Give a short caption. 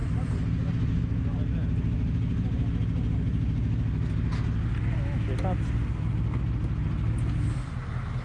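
Motorcycle engine heard from the rider's position.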